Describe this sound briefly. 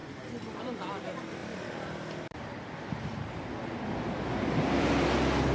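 A city bus passing close by on the street.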